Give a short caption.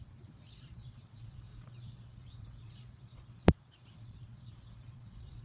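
A chorus of small birds chirping and tweeting without a break, many quick high chirps overlapping.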